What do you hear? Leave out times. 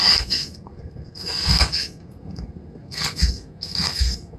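Kitchen knife dicing a red onion on a granite countertop: a few scattered cuts.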